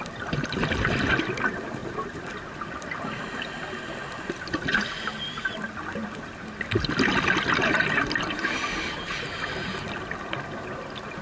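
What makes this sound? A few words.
scuba bubbles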